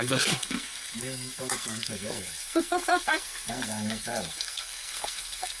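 Food frying in a pan with a steady sizzle and crackle while it is stirred, with voices talking briefly several times.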